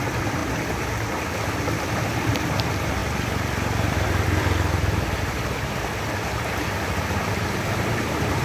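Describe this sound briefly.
Shallow stream water pouring over a small weir and rushing across rocks, a steady splashing rush, with a low rumble that swells a few times.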